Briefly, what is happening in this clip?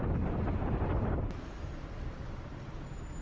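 Wind rush and engine and road noise from riding a motor scooter in city traffic, with wind on the microphone.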